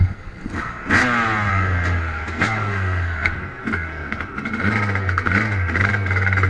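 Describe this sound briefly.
Yamaha YZ250 two-stroke dirt bike engine.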